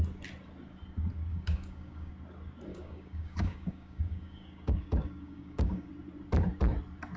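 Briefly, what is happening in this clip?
Irregular knocks and thuds, more than a dozen, over a steady low hum.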